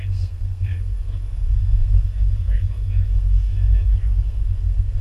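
Wind buffeting a camera microphone on an open chairlift: a steady low rumble that drops away near the end.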